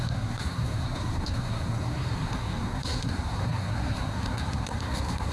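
Baseball infield practice: a few sharp cracks and pops of a bat striking the ball and the ball smacking into a leather glove, the loudest a little past halfway, over a steady low rumble.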